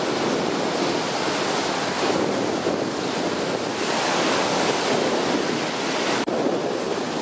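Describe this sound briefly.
Rough sea in strong wind.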